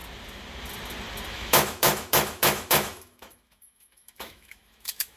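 Five rapid pistol shots, about three a second, from an unported Staccato C2 9mm handgun fired indoors, followed by a few fainter knocks.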